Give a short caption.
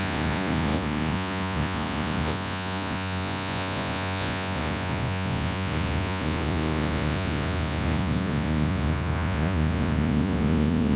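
Street traffic and engines running steadily.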